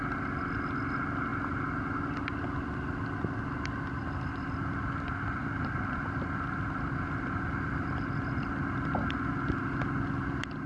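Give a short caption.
Steady drone of a motorboat engine running.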